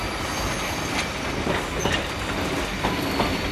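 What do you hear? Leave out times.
A freight train's box wagons rolling past over pointwork. Wheels clatter on the rail joints, with several louder squeals and clanks.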